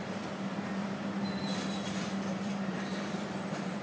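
Demolition excavator running with a steady hum, with brief high metallic squeals as its hydraulic crusher jaws bite into the concrete and brick of the building.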